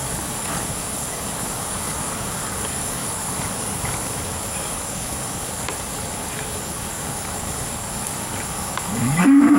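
A beef steer moos once near the end, a short call that bends in pitch, over a faint steady background with a couple of small clicks.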